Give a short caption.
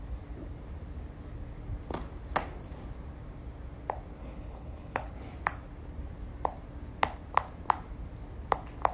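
Silicone pop-it fidget toy bubbles being pushed in one by one with a fingertip, each giving a short, crisp pop.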